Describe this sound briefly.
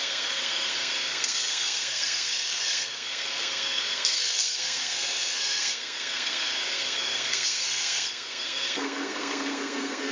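Belt grinder running, with a steel sword blade pressed against the abrasive belt in repeated passes; each pass is a spell of loud hissing grinding over the machine's steady whine.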